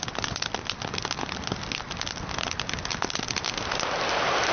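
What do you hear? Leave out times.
Campfire kindling of feather-stick shavings, split wood and dry lichen-covered spruce twigs catching and crackling with many sharp pops.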